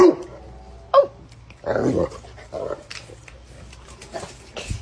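A large dog gives one loud bark at the start, followed by shorter, quieter growls and grumbles while two dogs tussle in play.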